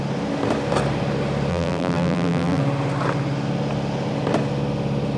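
A boat's engine running steadily at an even pitch, with a few light knocks on the boat.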